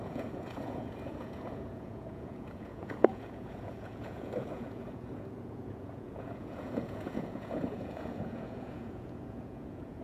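Steady rush of river water, with irregular splashing as a dog swims and wades through it. A single sharp click sounds about two and a half seconds in.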